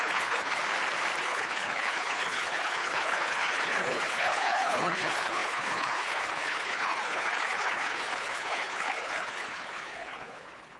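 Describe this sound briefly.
Audience applauding in a hall.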